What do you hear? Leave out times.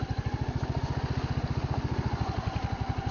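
Motorcycle engine running as the bike is ridden along a rough gravel track.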